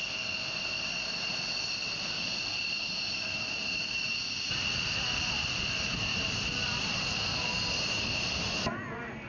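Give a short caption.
Military jet fighter making a low fly-by.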